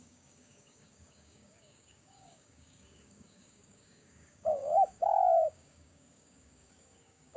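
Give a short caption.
Spotted dove cooing.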